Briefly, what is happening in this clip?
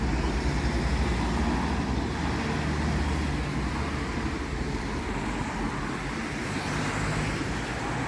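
Road traffic on a town street: cars and a truck driving past, the engine and tyre noise swelling and fading as each vehicle goes by.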